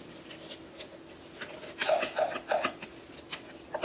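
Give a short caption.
Paint dripping from an upturned plastic pouring cup onto a canvas.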